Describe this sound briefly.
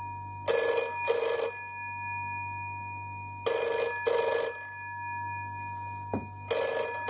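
GPO 782 telephone's 700-series bell ringer ringing in the British double-ring cadence.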